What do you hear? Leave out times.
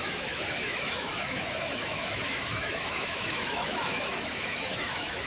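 A large waterfall in heavy, muddy flow makes a steady, rushing roar of falling and churning water.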